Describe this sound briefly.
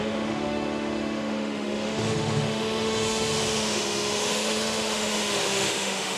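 Diesel pickup truck engine at full throttle, pulling a sled.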